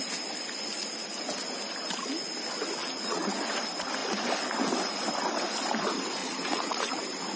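Shallow stream running over rocks and gravel, a steady rush of water, with splashes from bare feet wading through it.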